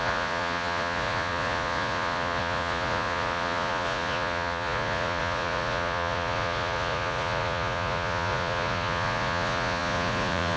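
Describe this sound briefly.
John Deere 9620RX four-track tractor, with its 15-litre Cummins six-cylinder diesel, running steadily under load while pulling a Vaderstad TopDown disc cultivator through ploughed soil.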